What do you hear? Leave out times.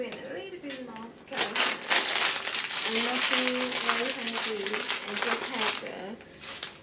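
Plastic packaging crinkling and rustling in long stretches as a bag of dried pasta is handled and opened by hand.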